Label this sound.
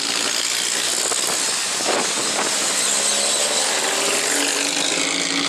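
car engine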